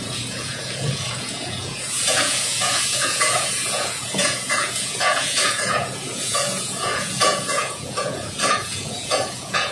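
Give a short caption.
Vegetables stir-frying in hot oil in a pan.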